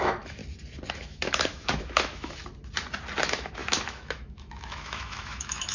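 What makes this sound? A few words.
coffee beans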